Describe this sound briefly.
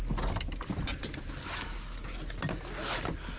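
Inside a pickup truck's cab while driving slowly: a steady low engine and road rumble, with scattered clicks and knocks from the cab.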